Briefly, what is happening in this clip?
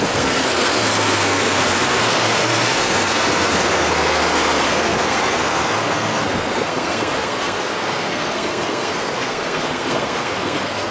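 Outboard-powered patrol boats passing at speed: the outboard motors run under a rush of hull wash and spray.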